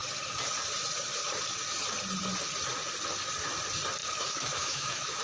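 Creamy chicken curry simmering in a non-stick pan just after cream is added: a steady bubbling hiss with a few soft spatula strokes as it is stirred.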